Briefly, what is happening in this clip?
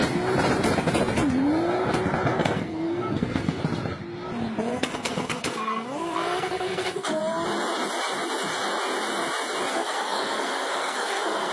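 Sports car engine captioned as a Toyota Supra, revving up through the gears, its pitch climbing and dropping sharply at each shift.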